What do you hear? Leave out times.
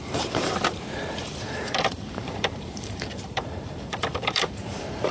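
Hollow plastic Kohree leveling blocks clacking as they are fitted together and stacked.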